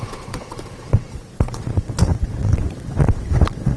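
A few irregular keystrokes on a laptop keyboard, with one sharper click about one and a half seconds in.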